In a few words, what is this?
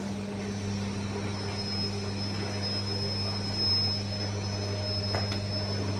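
machinery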